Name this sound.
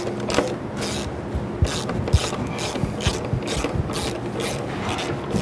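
ratchet wrench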